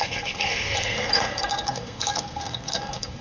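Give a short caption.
Light clicks and clinks of metal engine parts being handled and fitted by hand, scattered irregularly, over a faint steady hum.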